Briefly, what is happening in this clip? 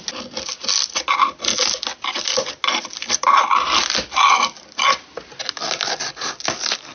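Old glued-on cloth covering being peeled and torn by hand off the wooden body of a vintage suitcase.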